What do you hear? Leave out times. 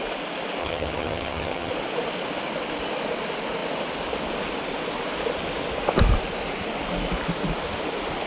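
Small forest mountain stream running over rocks, a steady rush of water.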